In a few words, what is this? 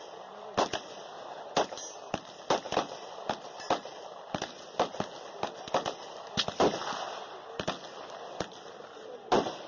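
gunfire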